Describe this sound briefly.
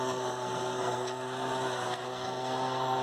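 Tractor engine driving a PTO forage chopper that is cutting whole corn plants and blowing the chopped silage out of its spout: a loud, steady mechanical drone whose pitch wavers and sags slightly as stalks are fed in.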